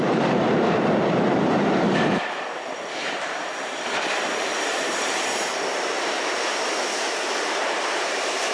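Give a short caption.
New York subway R-32 train running on the rails.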